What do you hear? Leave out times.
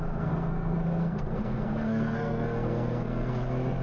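Air-cooled 3.6-litre flat-six of a Porsche 964 Carrera 2 with a lightweight flywheel, heard from inside the cabin as it accelerates hard, climbing in pitch and dropping back at gear changes of its five-speed manual.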